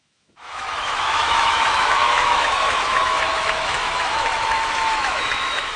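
Recorded applause from a large audience, with some cheering, cut in sharply after a moment of dead silence about half a second in and running steadily.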